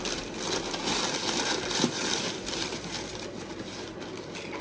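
Packaging rustling and crinkling in quick crackles as a new pair of sneakers is unpacked from its box and wrapping.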